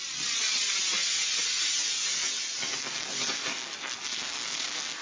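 Weco Vampir firework bird flying up with a loud steady hiss, then crackling from about two and a half seconds in as it bursts into sparks.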